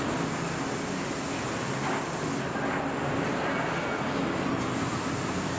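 Steady din of an automotive body-shop floor: industrial robots and machinery running, a constant hiss over a low hum.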